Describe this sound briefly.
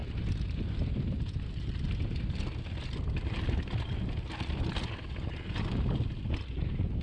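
Mountain bike ridden fast over rough dirt singletrack: a steady rumble of tyres and wind buffeting the camera microphone, with frequent knocks and rattles as the bike hits bumps and rocks.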